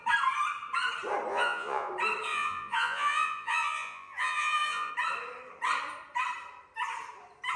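A dog barking over and over in an even rhythm, about two high-pitched barks a second.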